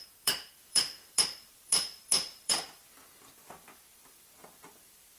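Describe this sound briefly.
Brass hammer driving a brass punch against the tab of a fuel-tank sending unit's lock ring, knocking the ring round to seat it.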